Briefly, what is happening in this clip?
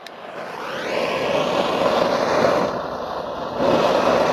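Handheld gas torch burning with a steady hiss while melting a 3D-printed wax cube, its tone sweeping up and down at times. The sound drops out briefly a few times.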